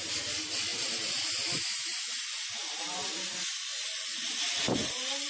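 A steady hiss, with one sharp knock about four and a half seconds in.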